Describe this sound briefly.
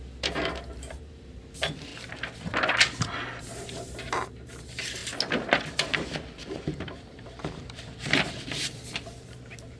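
Sculpting tools clinking and scraping as they are handled and set down on a work table: irregular clicks and short rubbing noises.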